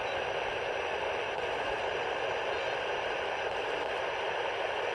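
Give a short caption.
Steady simulated engine rumble from a 1:16 RC Pershing tank's sound unit, played through its small built-in speaker, so that it has no real bass.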